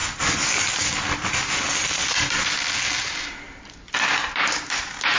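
A handful of small metal charms jingling as they are shaken together for about four seconds, then a few separate clinks as they land and settle on the table, as in a charm-casting reading.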